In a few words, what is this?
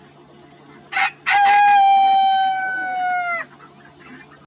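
rooster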